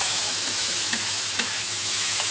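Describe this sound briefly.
Shredded vegetables and sausage sizzling on a hot round iron griddle as two metal scrapers toss them, with scraping and sharp clicking taps of the blades on the iron.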